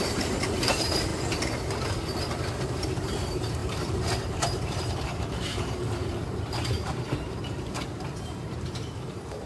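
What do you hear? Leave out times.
A 600 mm narrow-gauge electric mine locomotive's train of loaded coal tubs rolls past: a steady low rumble with the steel wheels clicking and clattering over the rail joints and a few brief high squeaks.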